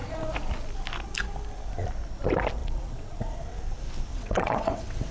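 Close-miked eating sounds: chewing and lip smacking, with two louder short mouth sounds about two and four seconds in. The second comes as she drinks water from a steel tumbler, a slurp and gulp.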